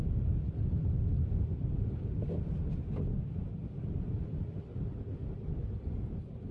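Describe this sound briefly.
Steady low rumble of a vehicle driving on a snow-covered road, mixed with wind noise.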